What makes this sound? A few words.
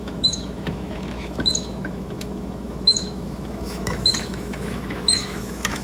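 squirrel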